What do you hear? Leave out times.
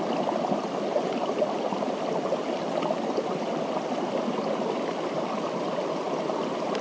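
Steady rush of running water, even and unbroken throughout.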